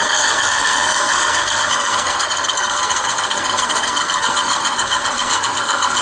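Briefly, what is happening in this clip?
ESU LokSound sound decoder in an N-scale Alco DL-109 model locomotive, playing a diesel engine sound through its small speaker.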